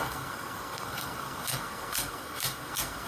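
A handful of short, sharp plastic clicks at uneven intervals from the controls of a pistol-grip RC transmitter being worked by hand. No motor or servo sound answers them: the car is not connecting to the transmitter.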